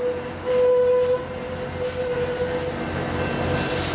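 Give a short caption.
Amtrak California bilevel passenger cars rolling past on the rails.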